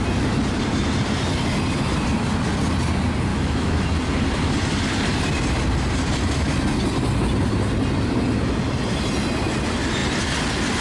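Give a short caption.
Double-stack intermodal freight train's well cars rolling past: a loud, steady rumble of steel wheels on the rails.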